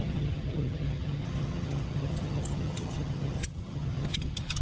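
Wind buffeting the microphone: a heavy, uneven low rumble over steady outdoor noise, with a few sharp clicks in the second half.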